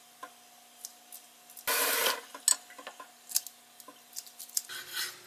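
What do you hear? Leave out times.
Chef's knife slicing and dicing cooked chicken breast on a bamboo cutting board: irregular sharp knocks of the blade on the wood.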